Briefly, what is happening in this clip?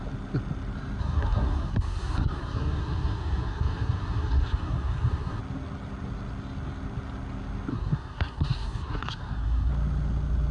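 A car idling in a steady low rumble, heard from inside the cabin, with several sharp knocks or clicks scattered through.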